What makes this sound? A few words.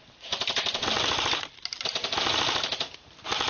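airsoft gun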